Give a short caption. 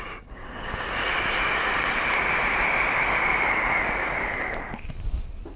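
A long drag on a vape.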